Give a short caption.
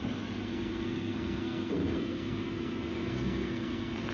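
A steady low hum with a held low tone, broken by a few soft thumps.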